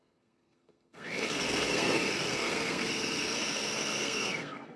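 Electric countertop food processor running and chopping Brussels sprouts pushed down its feed chute. The motor whine starts about a second in, holds steady and winds down near the end.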